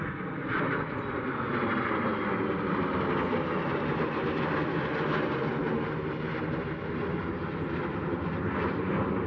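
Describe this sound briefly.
Fighter jets flying over with a loud, steady jet roar that shifts in tone as they pass.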